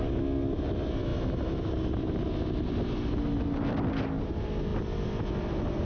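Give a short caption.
Yamaha YZF-R3's parallel-twin engine running under way at road speed.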